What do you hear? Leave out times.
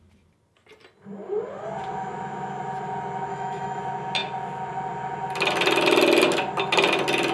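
Wood lathe motor spinning up with a rising whine, running steadily.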